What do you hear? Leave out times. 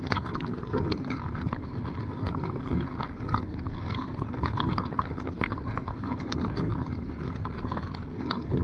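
Dishwasher wash cycle heard from inside the tub: water jets from the spray arms spraying and splashing over the dishes, a steady rush with a constant patter of droplets striking close by.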